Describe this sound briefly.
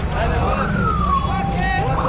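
Street procession: many voices calling out at once over a heavy low rumble of motor traffic.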